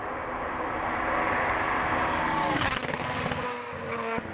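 Rally car engine at full throttle, growing louder as it approaches, with a sharp drop in pitch about three seconds in; the engine note then climbs again and drops once more near the end.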